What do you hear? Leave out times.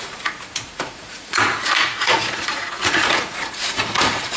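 Plastic front panel of a Marantz CD-40 CD player being worked onto the chassis: irregular clicks, knocks and scraping of plastic on plastic as its tangs are pushed into their slots.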